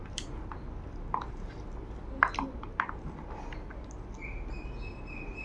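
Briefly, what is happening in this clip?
Close-miked chewing and sharp mouth clicks of a person eating rice by hand.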